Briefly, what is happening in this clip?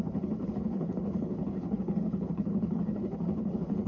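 Electric pottery wheel's motor running at a steady speed, giving a constant low hum while wet clay is pulled up on the spinning wheel head.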